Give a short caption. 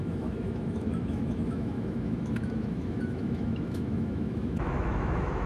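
Steady jet airliner noise: a low engine rumble.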